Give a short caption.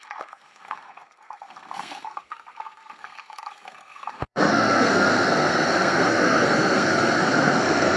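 Filtered water trickling from a squeeze-bottle filter into a metal pot.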